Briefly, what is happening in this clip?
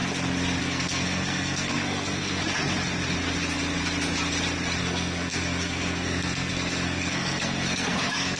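Mini excavator's engine running steadily while it works a pile of crushed rock.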